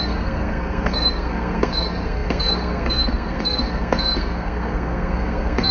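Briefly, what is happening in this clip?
Short high-pitched keypad beeps, each with a faint click, from a Hot-N-Pop Pro K9 heat alarm as its down and up arrow buttons are pressed over and over to scroll through stored alarms.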